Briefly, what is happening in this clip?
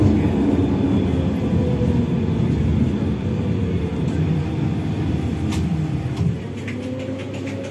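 Tram running, heard from inside the car: a steady low rumble of wheels on rails with a faint motor tone.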